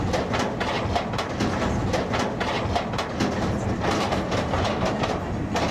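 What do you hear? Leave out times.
A car's tyres rolling over the steel grating deck and plates of a car-carrier train wagon as it drives off, a loud, dense clatter and rattle.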